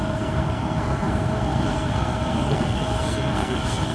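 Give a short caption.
Small moped engine running steadily as the moped rides slowly along, a steady high hum over a low rumble.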